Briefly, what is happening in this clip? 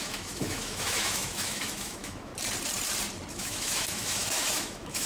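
Plastic packaging rustling and crinkling as it is handled and unpacked.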